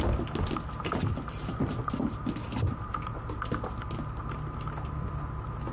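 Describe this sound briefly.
Maltese puppies' paws pattering and clicking on a tiled floor, with scattered light knocks.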